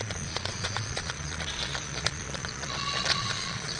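Light plastic clicks and crackles from a thin plastic nursery pot being squeezed and worked to ease out a basil seedling and its root ball, over a steady low hum.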